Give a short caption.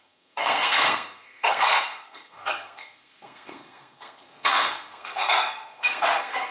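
Small birds landing and pecking at a tube seed feeder, in repeated bursts of clattering, clinking taps separated by short pauses.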